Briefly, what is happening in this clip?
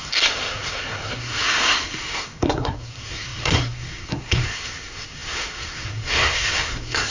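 Handling noise from a cordless drill and a metal hinge-drilling jig: a bit being fitted into the drill's chuck and the drill set into the jig's guide on a wooden cabinet door.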